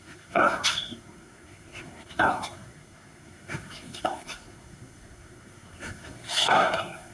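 Chef's knife cutting the peel off a pink grapefruit and knocking down onto a wooden chopping board, four separate cuts a couple of seconds apart.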